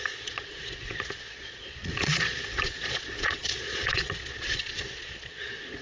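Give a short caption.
Footsteps through leaf litter and undergrowth, with leaves brushing and twigs crackling underfoot as a person moves along a woodland path.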